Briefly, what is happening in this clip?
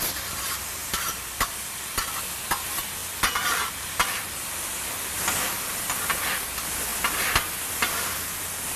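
Finely chopped beef sirloin, onions and jalapeños sizzling on a Blackstone flat-top griddle.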